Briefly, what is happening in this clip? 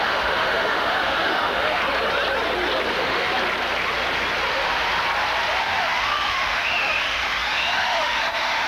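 A hose vacuum cleaner running with a steady hum and whine.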